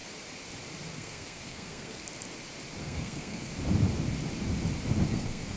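Steady static-like hiss of an electromagnetic field picked up by a Lom Priezor, with a few faint high ticks about one and a half seconds in. A low, uneven rumble swells in about two and a half seconds in and stays loud to the end.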